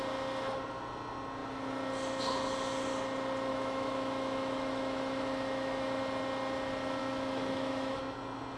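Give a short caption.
An 18" x 72" Landis universal cylindrical grinder running under its hydraulics, a steady machine hum with a held whine, while the table traverses back and forth.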